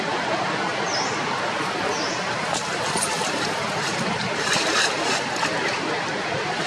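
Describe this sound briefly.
Steady rushing outdoor background noise.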